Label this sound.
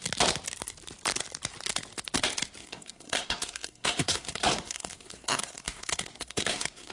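crackling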